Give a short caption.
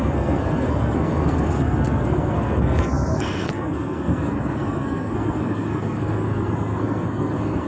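Steady engine and road noise of a truck driving at speed, heard inside the cab.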